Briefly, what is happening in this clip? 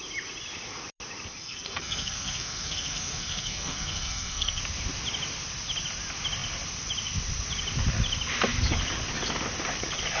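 Rustling and small crackles in dry leaf litter as people crawl.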